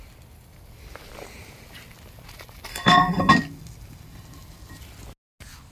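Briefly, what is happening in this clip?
Utensils stirring and scraping in a cast-iron pot of stew, with scattered knocks and clinks of metal on the pot and its wire handle.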